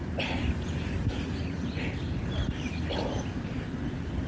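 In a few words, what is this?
breathing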